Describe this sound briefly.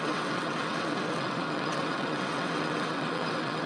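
Metal lathe turning a shaft blank for an Acme lead screw while a cutting tool takes a pass along it: a steady motor and gear hum with a high whine and the hiss of the cut.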